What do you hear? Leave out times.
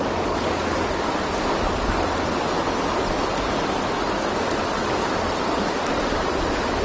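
Steady rush of fast-flowing river water.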